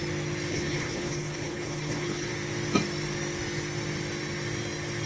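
Steady low electrical hum with a faint high whine above it, and a single small click about two and a half seconds in.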